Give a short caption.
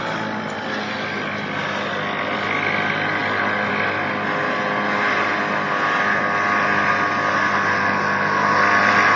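Paramotor (powered paraglider) engine and propeller running overhead.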